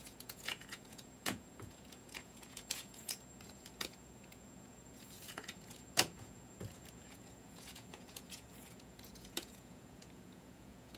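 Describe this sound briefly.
Trading cards being handled and flipped through by hand: faint, scattered clicks and snaps of card stock, a few of them sharper.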